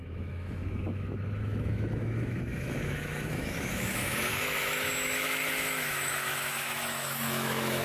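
Pickup truck on screw-studded tires accelerating hard across glare ice: the engine note climbs steadily, dips briefly about five and a half seconds in as it shifts, then holds higher as the truck passes. A thin high whine rises alongside it about three and a half seconds in and then holds.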